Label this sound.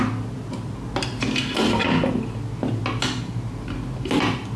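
building blocks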